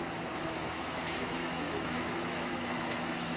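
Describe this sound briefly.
Cat 325D excavator's diesel engine running steadily as the loaded arm swings.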